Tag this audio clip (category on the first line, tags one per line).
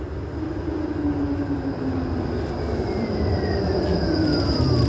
Sound effects > Vehicles
vehicle
tram
transportation